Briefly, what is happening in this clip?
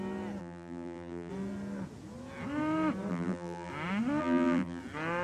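A herd of cattle mooing, many long calls overlapping, each rising and falling in pitch.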